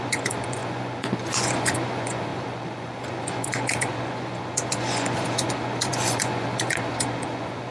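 Scattered keystrokes and clicks on a computer keyboard and mouse: about a dozen sharp taps spaced out with pauses between them, over a faint steady low hum.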